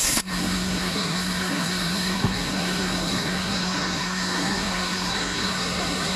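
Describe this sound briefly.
A few short blasts of hissing compressed air.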